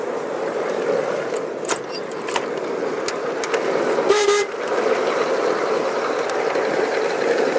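Ride-on miniature railway locomotive running along garden track: a steady rumble of wheels on rail with a few sharp clicks, and one short horn toot about four and a half seconds in.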